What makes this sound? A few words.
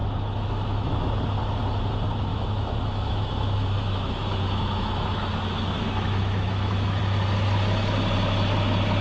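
truck engine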